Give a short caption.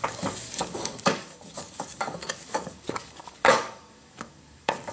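Clinks, knocks and rubbing as a worn rear coil spring and its rubber seat and bump stop are handled and pulled apart on a workbench.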